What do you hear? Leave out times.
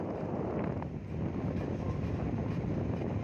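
Car driving along.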